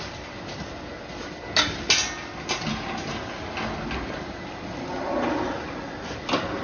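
A few sharp metal clanks and knocks from a steel cattle hoof-trimming crate as it is worked, the loudest two close together about two seconds in and another near the end, over low barn ambience.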